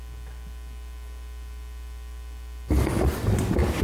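Steady low electrical mains hum on the meeting-room audio feed. About three seconds in it breaks off into sudden loud knocks and rustling, as chairs and table microphones are moved.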